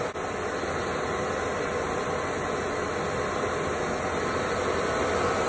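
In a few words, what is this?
cooling fan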